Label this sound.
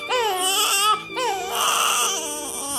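baby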